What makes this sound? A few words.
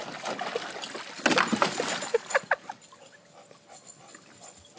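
dog splashing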